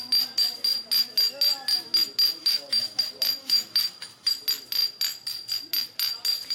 Ave Du Progres, Kinshasa, RDC - Nail Varnish Street Seller in Kinshasa
Espoir is the name of this nail varnish street seller in Kinshasa.
He is knocking 2 small glass bottle varnish to announce he is passing by.
Recorded by a MS setup Schoeps CCM41+CCM8 on a 633 Sound Devices Recorder
May 2018, Kinshasa, RDC
GPS: -4.319810 / 15.325272